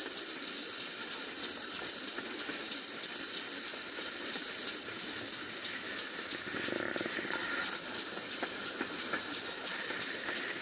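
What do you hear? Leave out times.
Steam locomotive Foxcote Manor on the move, with a steady hiss of steam and rushing air close to the coupled carriage, and faint running noise from the train on the rails.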